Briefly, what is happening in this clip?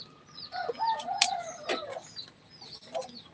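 Chickens calling in the background: a run of short, high chirps throughout.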